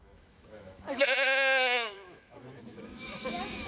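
A goat bleating: one loud, wavering bleat about a second in, then a fainter call near the end.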